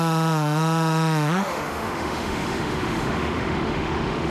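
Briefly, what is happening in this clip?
Two-stroke chainsaw idling.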